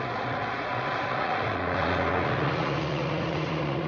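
Car engine and road noise from a dramatized night drive, over a low droning tone that steps up in pitch twice partway through.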